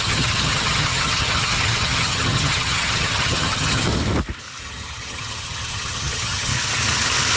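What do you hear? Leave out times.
Water gushing out of an IBC tote through a 2-inch outlet pipe as the tote drains at roughly 60 gallons a minute, with a steady low hum underneath.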